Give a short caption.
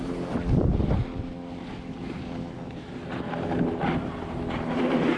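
Snowboard sliding and carving over packed snow.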